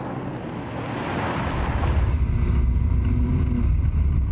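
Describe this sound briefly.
Ford Fiesta R2 rally car engine revving up and down on a gravel course.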